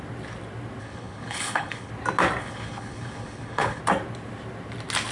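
Kitchenware clinking and knocking as food is handled: a handful of short, sharp clinks, the loudest a little before halfway.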